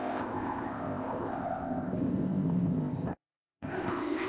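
Drift car engine held at high revs, its pitch sliding up and down and then falling steadily, over the hiss of tyres skidding and spinning in a drift. The sound cuts out completely for about half a second near the end, then the engine is heard again.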